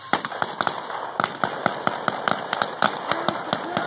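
A rapid, irregular string of sharp pops, roughly four a second, from a mock battle demonstration's pyrotechnics and blank fire just after a large explosion.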